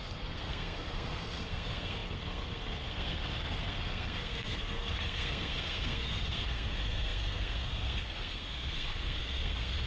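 Wind rushing over a camera microphone on a moving motorcycle, a steady blustery noise with the engine and road rumble low underneath.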